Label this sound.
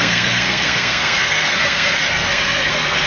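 forklift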